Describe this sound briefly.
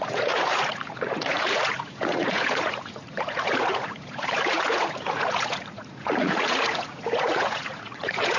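Waterfowl calling.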